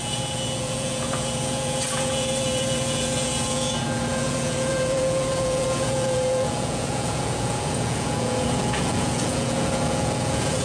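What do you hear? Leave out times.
Holz-Her Dynestic 7532 CNC router running.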